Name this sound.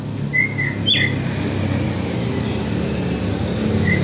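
shama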